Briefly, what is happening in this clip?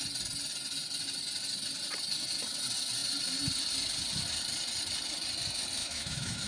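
Garden-railway model train running past on the track, a steady hiss and rolling clatter of the wheels.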